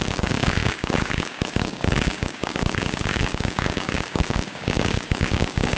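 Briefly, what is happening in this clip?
A long string of firecrackers on a lawn going off in a rapid, unbroken rattle of small bangs.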